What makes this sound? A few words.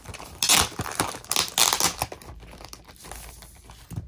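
packaging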